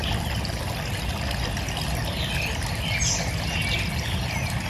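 Steady rushing outdoor noise, heaviest in the low end, with faint bird chirps scattered over it.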